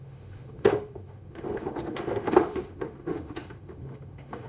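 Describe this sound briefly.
Clear plastic buckets and lid being handled on a table.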